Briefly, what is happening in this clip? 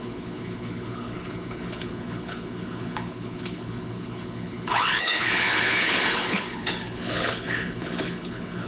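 Electric hand mixer being handled and its metal beaters fitted.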